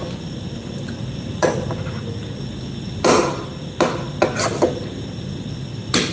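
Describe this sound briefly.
A metal spoon clinking and scraping against a ceramic plate while someone eats, about ten separate sharp clinks with a short ring.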